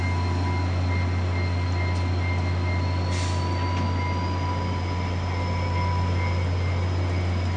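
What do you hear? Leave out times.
VIA Rail Canada passenger cars rolling past at close range.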